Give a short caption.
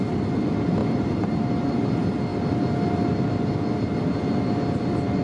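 Boeing 787-9 turbofan engines at takeoff thrust, heard inside the cabin beside the wing: a steady, dense rumble as the jet lifts off and climbs out.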